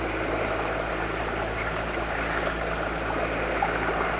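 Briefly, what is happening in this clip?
Outboard motor on an inflatable boat running at a steady trolling speed, with water rushing past the hull. Two sharp clicks cut through.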